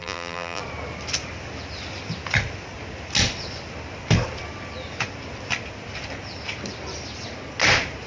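Garden hoe chopping into soil: a series of irregular strikes, roughly a second apart, the loudest near the end.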